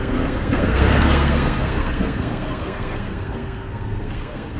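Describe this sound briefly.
A motorcycle engine runs close by over street noise.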